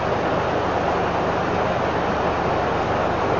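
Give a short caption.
Flash floodwater rushing and churning across a road, a steady loud rush of turbulent water.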